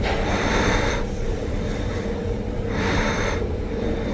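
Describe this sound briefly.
OTIS SIGMA Si1 traction elevator car travelling upward at speed.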